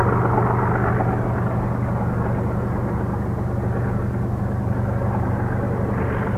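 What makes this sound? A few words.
engine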